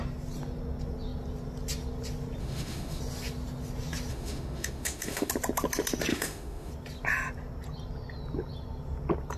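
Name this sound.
drinking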